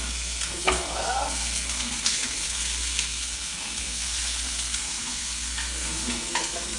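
Squid pieces and sliced onion sizzling in an oiled frying pan with a steady hiss as they are stir-fried with chopsticks, the chopsticks clicking against the pan a few times.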